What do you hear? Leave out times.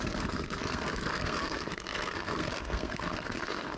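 Rustling and crunching of someone pushing through dry brush and leaves.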